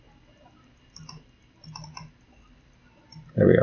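Computer mouse clicking: several short, quiet clicks, some in quick pairs or threes, spread through the stretch.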